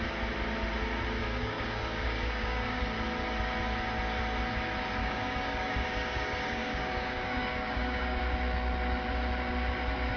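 Live rock band's electric guitars holding a loud, sustained drone of many steady tones over a deep low rumble, with no beat. It swells slightly near the end.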